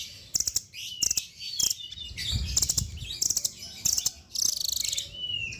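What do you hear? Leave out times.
Blue nuthatch calling.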